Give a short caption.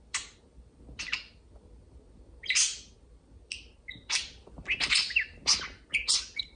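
Pet budgerigars chirping and chattering.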